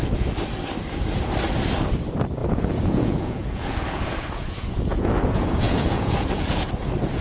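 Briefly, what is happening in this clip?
Wind rushing over an action camera's microphone during a fast descent of a steep snow run, heaviest in the low rumble, with repeated surges and scraping hiss from edges carving snow.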